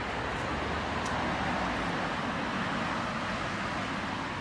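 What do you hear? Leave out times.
The swinging track section of a Lartigue monorail point, a steel trestle turned by hand on its central pivot like a turntable, moving round with a steady noise.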